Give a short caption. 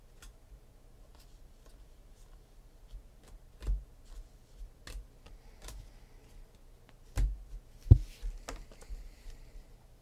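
2016 Panini Phoenix football trading cards being flipped through and handled: irregular light clicks and snaps of card stock. A few louder taps.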